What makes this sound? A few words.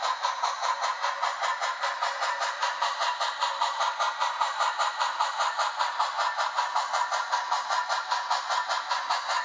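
model train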